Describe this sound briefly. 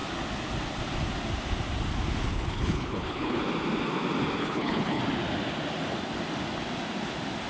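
Whitewater rapids rushing steadily through a narrow rock gorge.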